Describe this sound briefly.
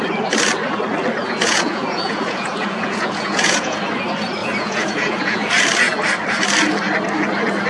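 A beaver gnawing on a plant root it has pulled from the lake bed, with short sharp crunches at irregular intervals. Ducks quack in the background.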